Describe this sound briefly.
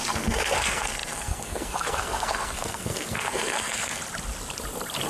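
Kayak paddles dipping and swishing through calm water in irregular strokes, with small splashes and light water lapping.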